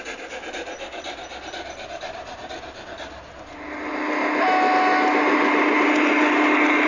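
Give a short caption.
G-scale model trains running on garden track. First a model steam locomotive hauling green coaches passes with a fast, rasping rattle that slowly fades.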